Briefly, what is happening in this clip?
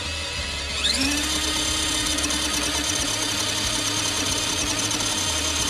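Small electric drive motor and gearbox of a 1/14-scale JY66 4WD RC crawler whining.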